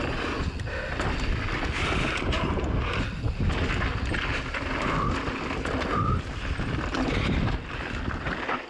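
Giant Reign Advance mountain bike descending a downhill trail at race speed: wind rushing over the chin-mounted action camera's microphone, with tyres, chain and suspension clattering and rumbling over rough dirt. Two short high squeaks come about five and six seconds in.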